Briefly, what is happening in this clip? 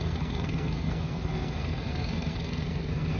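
Daihatsu Cuore's small three-cylinder engine idling steadily, heard from inside the car's cabin as a low, even rumble.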